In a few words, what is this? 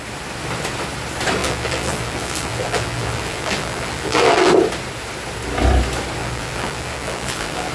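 pig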